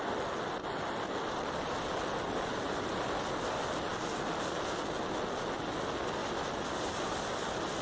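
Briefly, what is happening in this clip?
Steady rush of wind buffeting the microphone along with road noise from a moving vehicle, an even roar with no distinct engine note.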